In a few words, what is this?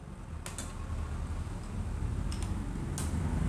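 vehicle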